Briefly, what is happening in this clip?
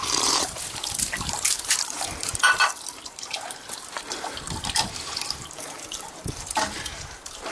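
Water trickling and splashing into the basin of a shrine's purification fountain (temizuya), uneven with many small splashes and drips.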